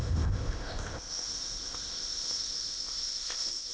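A low rumbling noise for about the first second, then a steady, high-pitched chorus of insects.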